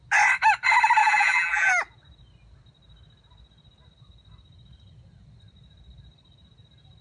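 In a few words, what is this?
rooster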